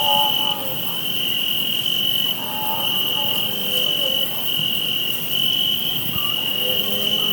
Primary School, Pokrovka, Mykolaivska oblast, Ukraina - Roaring cow at night
Roaring cow at night
Suavas Lewy
Pokrovka, Mykolaivska oblast, Ukraine, 28 August 2015